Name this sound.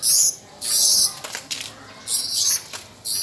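songbird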